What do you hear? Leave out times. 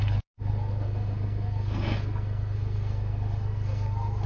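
Tractor engine running steadily as a loud, even low hum.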